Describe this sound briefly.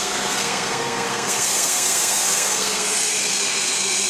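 Paper egg tray making machine line running: steady mechanical noise with a low hum, from the drying line and tray conveyor at work.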